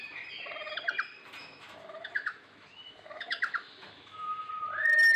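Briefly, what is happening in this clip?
Lories calling.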